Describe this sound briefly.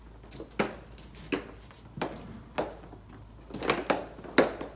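A roll-up rescue stretcher being unstrapped and rolled up by hand.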